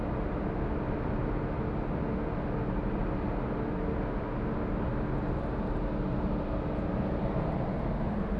Banqiao District, Taiwan - Exhaust air noise
Exhaust air noise, Binaural recordings, Sony PCM D50+ Soundman OKM II